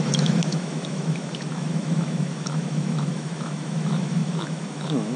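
Small wet clicks and crackles, densest in the first second, over a steady low rumble: the sounds of wet hands handling a freshly caught silver bream at the water's edge, right beside the camera.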